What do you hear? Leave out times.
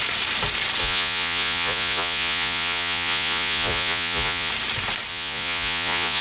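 Ham slices and almond-flour bread sizzling on a hot electric griddle, with a few short clicks and scrapes of a spatula turning the bread.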